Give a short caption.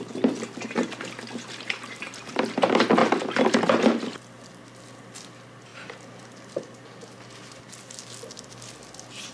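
Alcohol being poured and sloshed in a container as freshly printed resin models are washed of uncured resin.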